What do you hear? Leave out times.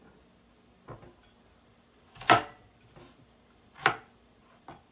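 Chef's knife slicing peeled raw potatoes on a cutting board: sharp knocks of the blade striking the board, in irregular runs of a few quick strokes with short pauses between.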